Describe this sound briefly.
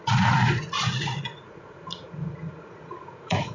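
Fingers scraping and scooping soft freezer frost.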